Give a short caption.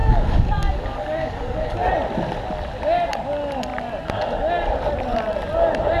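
Several people shouting and calling at once, their voices overlapping throughout, over a steady low rumble of wind on the microphone.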